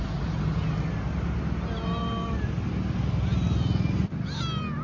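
Kitten meowing from inside a dumped sack, crying for help: a held meow about two seconds in and a falling one near the end. Steady road-traffic rumble runs underneath.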